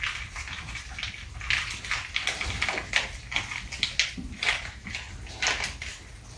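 A dog licking and nuzzling small puppies' faces: faint, irregular wet licking sounds.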